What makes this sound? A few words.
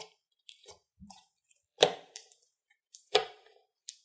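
slime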